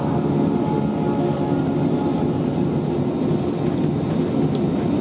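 Airbus A320 with IAE V2500 engines taxiing at idle thrust, heard from inside the cabin over the wing: a steady hum with several held tones and no change in pitch.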